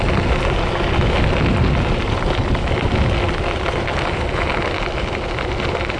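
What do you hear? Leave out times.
Mountain bike rolling over a gravel trail: a steady crackle of tyres on loose gravel, with small rattles and knocks throughout.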